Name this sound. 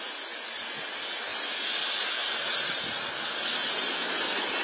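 outdoor ambience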